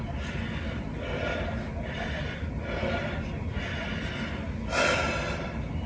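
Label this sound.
breathing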